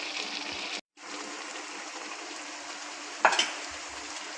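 Steady simmering sizzle from a wok used as a steamer, with a sharp metal clink about three and a half seconds in as a steel bowl of steamed egg is lifted off the rack. The sound cuts out briefly about a second in.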